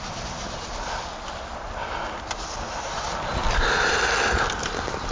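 A person breathing out audibly twice, a longer breath about three and a half seconds in and a shorter one near the end, with a few faint clicks.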